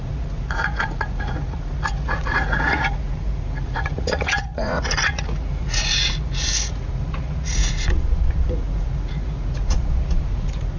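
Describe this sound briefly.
Handling noise from fitting a mounting bracket to an LED work light: small metal clinks of the bolt and bracket against the light's housing, with rustling of cardboard and bubble wrap, in irregular clicks and short bursts.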